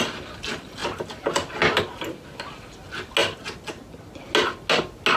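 Metal spoon stirring a thick mix of bird seed and melted lard in a ceramic mug, clinking and scraping against the mug in irregular knocks.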